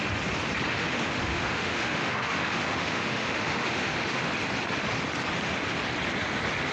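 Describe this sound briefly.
Ongoing landslide: a steady rushing hiss of rock and gravel pouring down a mountainside, with a few faint sharp clicks of stones.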